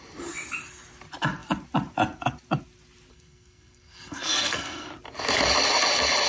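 3D-printed ducted-fan rotor handled and spun by hand: a few light plastic clicks, then from about five and a half seconds in a steady whirr as the rotor spins freely on its freshly lubricated ball bearing.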